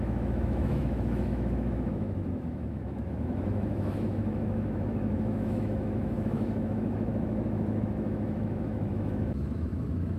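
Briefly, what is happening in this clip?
Motor vehicle engine running while driving, with road and traffic noise. The engine pitch rises and falls several times as the speed changes. For much of the time it is heard from inside the vehicle's cab.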